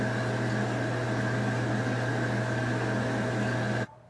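Steady background hum and hiss, with a low drone and a fainter higher whine, cutting off abruptly about four seconds in.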